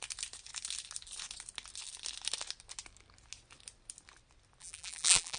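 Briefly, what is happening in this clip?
A foil Pokémon booster pack wrapper being torn open and crinkled by hand.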